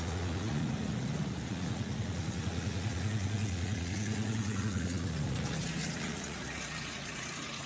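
Diesel locomotive engine running as the train approaches, a steady low drone that changes tone about five and a half seconds in.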